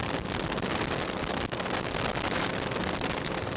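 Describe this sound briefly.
Flex-wing microlight trike in flight: a steady engine drone under heavy wind rush on the microphone in the open cockpit.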